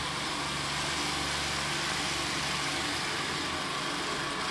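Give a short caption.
Vorwerk VR200 robot vacuum running steadily as it drives across a wooden floor: a constant suction-fan hiss with a low hum, getting slightly louder as it comes closer.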